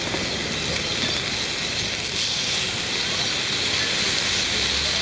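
Beef sizzling steadily on a grill, with one sharp click near the end.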